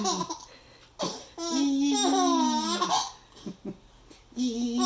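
Baby laughing in long, drawn-out peals, each held on one pitch and falling away at the end: one dies out about half a second in, a second runs from about a second in to three seconds, and a third begins near the end.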